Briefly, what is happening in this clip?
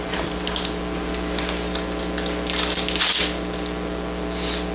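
Small kitchen handling sounds.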